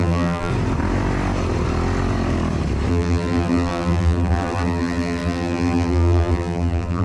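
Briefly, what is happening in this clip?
Yamaha YFZ450R quad's single-cylinder four-stroke engine revving up and down as the throttle is worked, heard close from the onboard camera.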